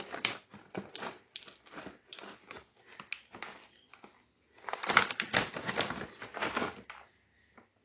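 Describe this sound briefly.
A foil-lined Doritos Dinamita snack packet crinkling loudly as hands handle it and pull it open.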